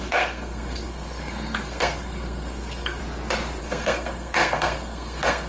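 A toddler eating shell pasta at a plastic high-chair tray: irregular short, sharp clicks and taps, about eight, with the loudest near the start and about four and a half seconds in.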